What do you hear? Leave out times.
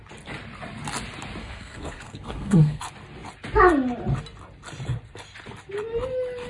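A person chewing a lettuce wrap of soy-marinated shrimp and salmon with the mouth closed, giving soft, quiet crunching clicks. A few hummed 'mmm' sounds come in.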